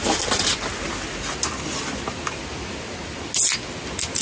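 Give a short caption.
Handling noises of a beer can being taken from a cooler bag and set on a wooden table.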